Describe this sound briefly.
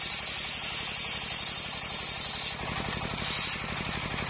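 Large table-mounted circular saw ripping sengon (albizia) timber into 5×5 cm strips. Under it runs a steady drone from the saw's drive.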